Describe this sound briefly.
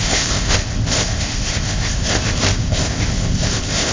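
Thin plastic bag crinkling and rustling in the hands as dough bait is handled inside it, in irregular crackles throughout. A steady low hum runs underneath.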